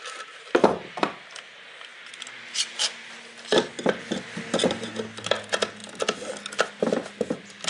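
One-handed bar clamp and thin wooden frame strips handled on a tabletop: irregular clicks, knocks and rattles as the clamp is set across the frame and tightened.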